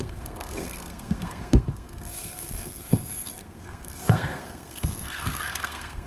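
Spinning reel being cranked under load as a large trout is fought close beside the boat, with several dull knocks spaced through.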